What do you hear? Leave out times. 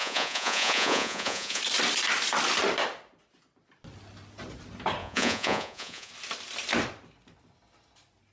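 Rotten plywood decking being prised and torn out of a fibreglass boat hull: bursts of cracking, splintering and scraping as soggy, rotted boards break up and drag against the hull.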